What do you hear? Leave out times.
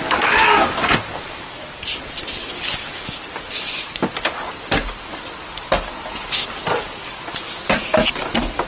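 Irregular sharp knocks and thuds, a dozen or so scattered through.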